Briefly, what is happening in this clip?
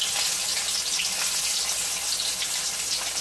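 Flour-coated tawilis (small freshwater sardines) frying in hot oil in a wok: a steady sizzle with scattered crackles and pops.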